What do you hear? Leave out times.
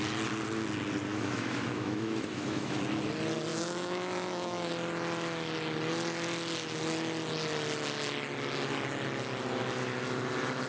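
Hydro 350 race boat's engine running loud.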